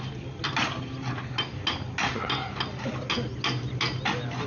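Sharp metal knocks and clanks, about a dozen at an uneven pace, from crew working on metal stage and truss parts.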